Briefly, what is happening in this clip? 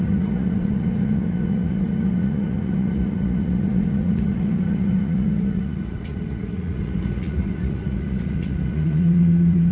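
Jet engines of a Ryanair Boeing 737 heard from inside the cabin while taxiing.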